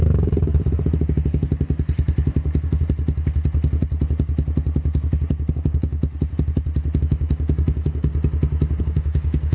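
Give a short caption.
Yamaha Sniper 150's single-cylinder four-stroke engine idling steadily through an aftermarket racing exhaust.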